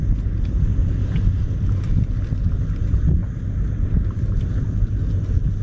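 Wind buffeting the microphone: a loud, uneven low rumble throughout, with a few faint clicks over it.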